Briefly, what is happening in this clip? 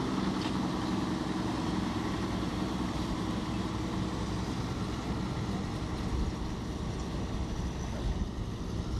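Schlüter Super 1500 TVL tractor's diesel engine running steadily under load while pulling a plough through the ground.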